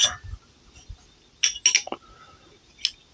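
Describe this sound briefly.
Open-end wrench clicking and clinking against the brass nozzle assembly of a Riello oil burner's nozzle line while the nozzle is being changed: scattered light metal clicks, a few at a time.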